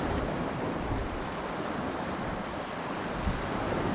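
Steady rush of wind buffeting the microphone, with the wash of surf underneath; a low, unsteady rumble and no distinct strokes.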